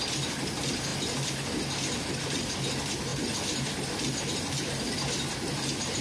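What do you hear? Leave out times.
Wire-fed screw-making machine running at speed: a steady, loud, fast metallic clatter.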